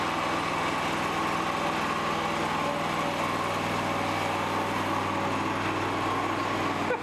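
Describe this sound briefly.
Walker H38 riding mower's engine running steadily as the mower moves off.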